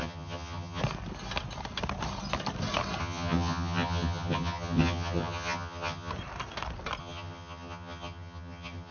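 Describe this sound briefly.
A horse's hooves clip-clopping on the road as it pulls a cart loaded with metal milk cans past.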